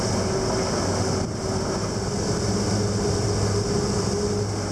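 Outboard motor of a 7 m Surtees plate-aluminium boat running steadily underway, a steady drone with a constant hiss of water and wind over it.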